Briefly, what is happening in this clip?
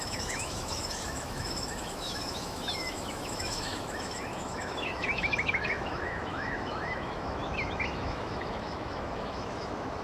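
Outdoor ambience: a steady rumble of noise with small birds chirping and trilling on and off throughout, over a faint steady high-pitched whine.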